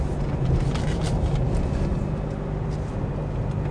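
Steady road and engine noise of a moving car heard from inside the cabin, a low even drone with a few light clicks about a second in.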